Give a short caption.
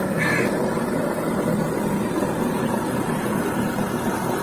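Steady rushing of water flowing through a narrow channel into a fish trap.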